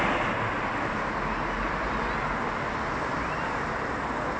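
Steady hubbub of a large outdoor crowd heard from a distance, many voices blending into one murmur with no single words standing out.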